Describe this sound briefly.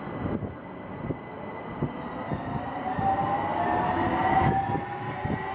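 Traction-motor whine of a driverless AnsaldoBreda Copenhagen Metro train, rising in pitch as a train pulls out of the station. After a cut, the whine of another train falls in pitch and grows louder as it brakes into the platform, with wheel and running noise underneath.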